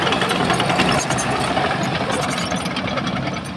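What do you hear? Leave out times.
Bulldozer's diesel engine running steadily, with repeated metallic clanking and rattling from the working machine.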